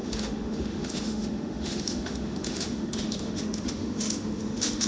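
Bamboo skewers of chicken and vegetables being turned over on a foil-lined baking tray. Faint, irregular clicks and crinkles of the skewers and aluminium foil are heard over a steady low hum.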